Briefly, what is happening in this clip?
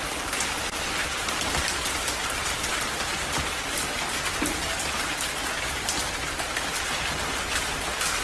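Steady rain falling into shallow puddles, with many individual drops splashing on the water.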